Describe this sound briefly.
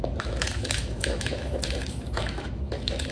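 Chunky potting mix with clay pebbles being scooped out of a plastic bucket and poured into a pot: an irregular gritty crunching and rattling of pebbles and bits, with many small sharp clicks.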